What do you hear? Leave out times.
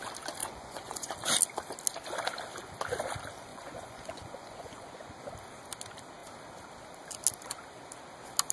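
A dog wading and splashing in shallow water as it digs for rocks with its head under the surface, with water sloshing around it and a few sharp clicks.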